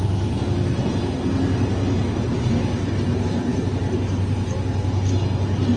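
Passenger train coaches rolling past close by: a steady rumble of steel wheels on the rails, with a strong low hum and no breaks or sudden knocks.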